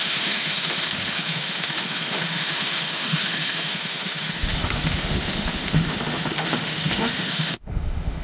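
Hot frying pan sizzling steadily on a high flame after searing mayonnaise-coated tuna steaks, with a few light clicks; the sizzle cuts off suddenly near the end.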